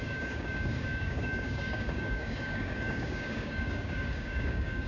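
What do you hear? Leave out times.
BNSF double-stack intermodal freight train rolling steadily past a grade crossing: a continuous rumble of wheels on the rails with rapid clicking, and a thin steady high tone running over it.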